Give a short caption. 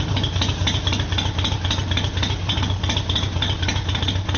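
Air-cooled V-twin of a 2018 Harley-Davidson Sportster Iron 883 idling through a Cobra Speedster Short exhaust, with the idle tuned down to 800 rpm.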